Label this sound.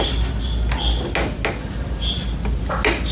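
button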